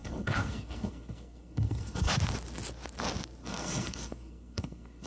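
Handling noise: cloth rustling and knocks as the phone and fabric are moved about, in short irregular bursts. The loudest is a knock with a rustle about two and a half seconds in.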